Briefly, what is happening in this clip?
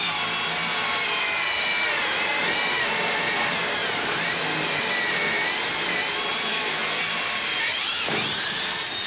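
Electric hand drill running continuously as it bores a hole through an apartment door, its motor whine wavering in pitch as the bit takes load.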